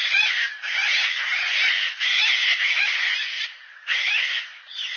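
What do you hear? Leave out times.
Gang-gang cockatoo calls.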